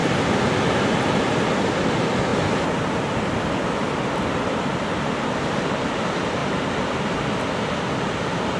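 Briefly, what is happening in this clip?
Ocean waves breaking and washing in.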